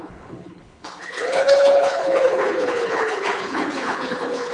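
A dog howling: one long call starting about half a second in, rising briefly and then sliding slowly down in pitch for about four seconds, over clapping.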